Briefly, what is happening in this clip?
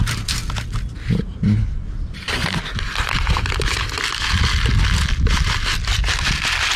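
Paper seed envelope crinkling and rustling as it is handled and seeds are shaken out into a palm, with small clicks of gravelly potting grit under the fingers.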